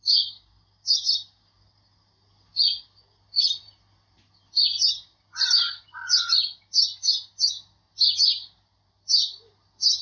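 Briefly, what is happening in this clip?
Birdsong: clusters of quick high chirps with pauses between them.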